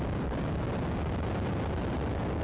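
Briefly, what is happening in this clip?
Wind buffeting an outdoor nest-camera microphone: a loud, steady, deep rushing noise with no let-up.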